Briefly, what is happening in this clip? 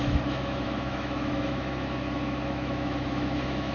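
Tractor working a Pellenc TRV60 vine pruning machine: a steady engine and hydraulic hum with a constant pitch.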